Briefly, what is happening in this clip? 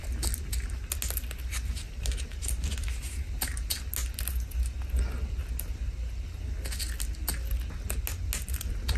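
Budgie's beak nibbling and pecking at fingers and a small plastic cup as it feeds: a quiet run of small, irregular clicks and crunches.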